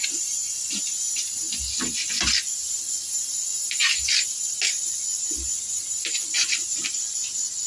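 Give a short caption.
Knife cutting brown bread slices into small cubes on a steel plate: irregular short cuts and clicks as the blade goes through the bread and taps the metal plate, a dozen or so scattered through, with a few louder knocks.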